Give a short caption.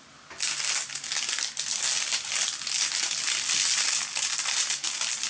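Clear plastic packaging bag crinkling as it is handled and pulled open by hand.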